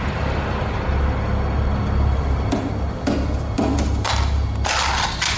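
A few sharp clicks about half a second apart, then a quick rattling clatter as a box of matches falls and the matches scatter across a hard floor, over a low steady hum.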